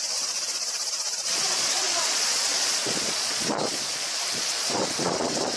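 Steady, high-pitched chorus of cicadas. From about three seconds in, strong wind gusts buffet the microphone in uneven surges.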